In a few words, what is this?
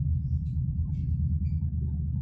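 rumble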